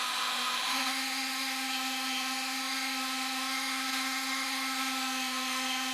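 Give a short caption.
Dremel rotary tool running a coarse brush disc against a motorcycle engine casing to strip its silver lacquer: a steady high motor whine.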